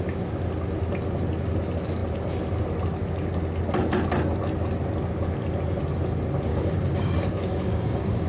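Chicken curry simmering in an aluminium pressure cooker on a gas burner as a wooden spatula stirs it, with a couple of scrapes against the pot about four seconds in. Near the end, water is poured in from a plastic jug.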